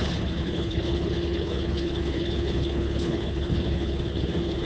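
Tree-service brush chipper's engine running steadily without wood going through, a constant drone with a low hum. A single short thud about three and a half seconds in.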